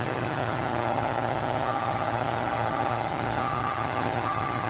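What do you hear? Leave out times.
Heavy diesel construction machinery running with a steady low drone.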